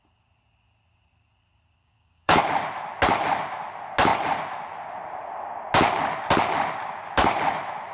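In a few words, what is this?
pistol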